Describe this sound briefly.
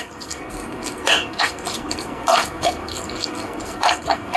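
Steel spoon stirring a wet onion-tomato masala in a metal kadai.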